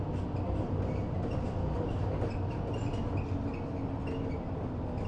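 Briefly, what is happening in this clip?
Heard from inside a city bus.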